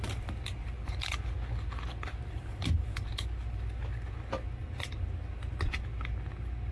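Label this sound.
card pack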